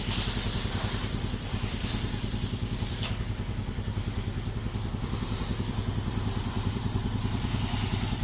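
An engine idling steadily, with an even low chugging pulse and no revving.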